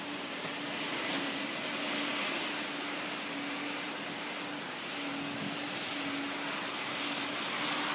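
Wind buffeting the microphone over the wash of breaking surf, with a steady engine drone that drops out and returns several times.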